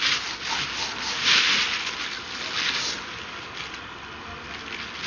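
Hands rubbing coarse salt into a raw asp's skin and scales, a gritty scraping in a few separate strokes, with the plastic bag under the fish rustling.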